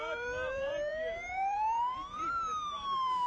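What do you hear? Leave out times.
A loud siren wailing.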